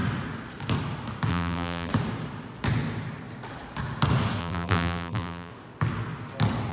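Basketballs bouncing on a hard indoor court floor: a dozen or more irregular thuds, with a short echo after each.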